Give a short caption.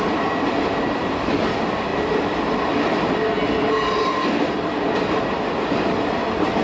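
Shin-Keisei 200 series electric train with nose-suspended traction motors, heard from the cab while running: a steady rumble of wheels on rail.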